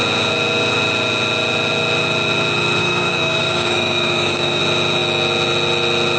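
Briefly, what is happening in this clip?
A handheld electric drill spins a motorcycle magneto flywheel to generate AC for testing a voltage regulator. There are a few knocks as the drill is fitted.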